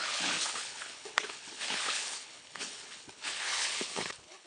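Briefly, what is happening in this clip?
Hands scraping and brushing dry leaves and sand in several short bursts.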